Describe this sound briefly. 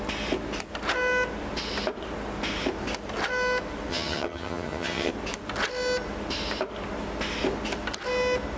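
Automatic bottle capping machine running: pneumatic cylinders clacking and hissing.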